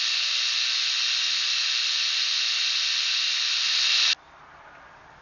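Milling machine running with an end mill taking a very light cleanup cut, only a couple of thousandths, along the edge of a cast part. It makes a steady hiss with a few steady hum tones under it, and cuts off suddenly a little over three and a half seconds in.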